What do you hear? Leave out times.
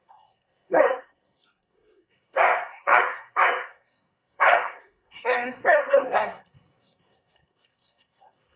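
German Shepherd dogs barking, about fifteen barks in all, some single and some in quick runs of two or three.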